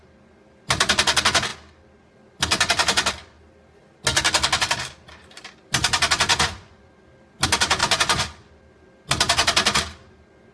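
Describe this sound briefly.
Flexible parts feeder's vibrating tray shaking loose metal zipper sliders.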